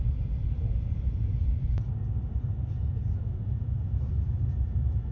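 Steady low rumble inside a moving Shinkansen passenger car.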